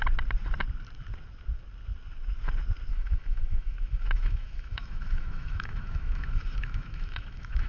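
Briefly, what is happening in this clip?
Mountain bike descending a rough dirt and gravel trail: wind buffets the microphone with a steady low rumble, and frequent sharp clatters from the bike rattling over bumps.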